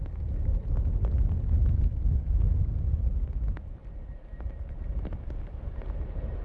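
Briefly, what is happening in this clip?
Airbus A320neo jet engines whining as the airliner lands and rolls out on a rain-soaked runway.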